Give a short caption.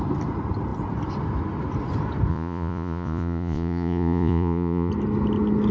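Jet airliner noise heard from inside the cabin.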